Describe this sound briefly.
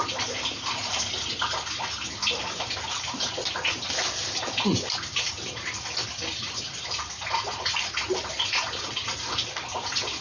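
Close-up wet eating sounds: a man chewing and lip-smacking as he eats rice and fried catfish in sambal with his fingers, with many small scattered clicks and squelches.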